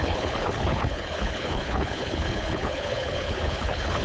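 Motorcycle engine running at a steady cruise of about 60 km/h, with road and wind noise.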